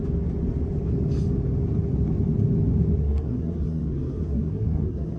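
Cabin noise of an Airbus A330-900neo taxiing: a steady low rumble with a steady hum running through it.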